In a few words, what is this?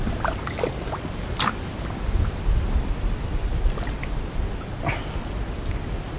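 water splash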